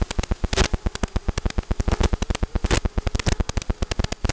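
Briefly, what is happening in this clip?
Crackling static from an analog FPV video receiver's audio channel: a dense, irregular stream of loud pops and hiss with a faint buzz beneath.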